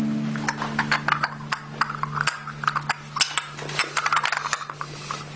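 Light clinks and taps of a tea glass being handled on its saucer at a table, many small clicks scattered irregularly, over a low steady hum.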